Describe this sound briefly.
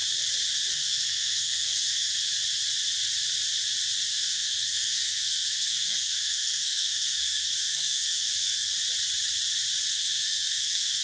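Dense, steady chorus of insects, a continuous high-pitched shrill that never lets up.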